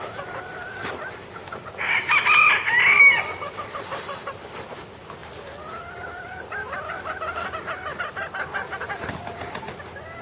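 Chickens calling, with a rooster crowing loudly once about one and a half seconds in; hens keep up a run of repeated clucking calls through the second half.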